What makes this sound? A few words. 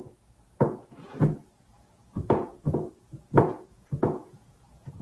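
pie plate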